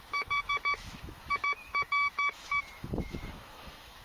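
Thracian metal detector sounding runs of rapid, short beeps as its coil passes over the dug hole and spoil heap, signalling a metal target still in the ground. A single dull thump comes a little past the middle.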